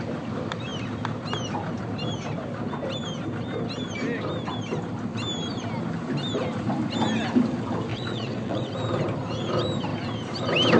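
Birds calling: many short, high, chirping and squealing calls one after another, over a steady background noise. A louder, fuller sound comes just before the end.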